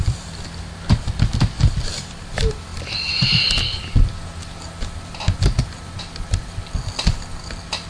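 Typing on a computer keyboard: irregular runs of key clicks. About three seconds in there is also a brief high-pitched tone lasting under a second.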